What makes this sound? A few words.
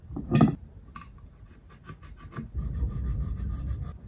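bandsaw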